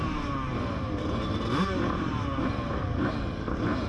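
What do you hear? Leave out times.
Dirt bike engine revving hard and easing off over and over.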